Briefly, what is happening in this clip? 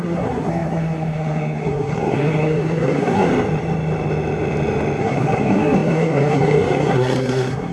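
Triumph Tiger 800's three-cylinder engine under way.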